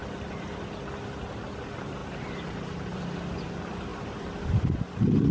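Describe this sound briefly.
Air Tractor AT-501 crop duster's radial engine and propeller droning steadily as it flies past low.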